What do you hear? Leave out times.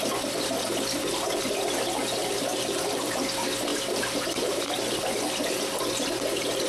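Aquarium air stone bubbling steadily: a dense stream of bubbles rising and popping at the water surface, a continuous fizzing crackle over a faint steady hum.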